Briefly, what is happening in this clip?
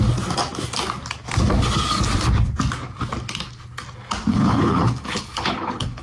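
Packaging and plastic party supplies being handled and unpacked close to the microphone: irregular rustling, clatter and knocks.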